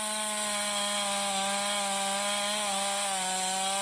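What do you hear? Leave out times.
Two-stroke gas chainsaw running at full throttle while cutting through a 10-inch log.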